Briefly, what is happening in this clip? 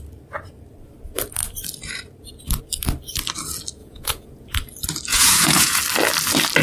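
Cut pieces of bar soap broken by hand: sharp single snaps as pieces are broken between the fingertips.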